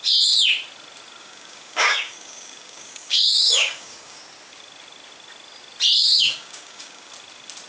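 Feral pigeons giving high-pitched squeaking calls: three calls of about half a second each, roughly three seconds apart, each dropping in pitch at the end, with a shorter squeak sweeping down in between.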